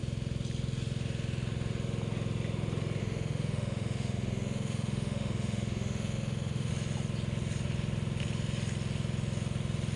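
Water pump motor running steadily with a low, even hum, together with the hiss of perforated spray-tape hoses misting water over the rows.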